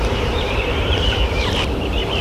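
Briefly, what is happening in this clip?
Outdoor ambience: a steady low rumble under high, twittering chirps.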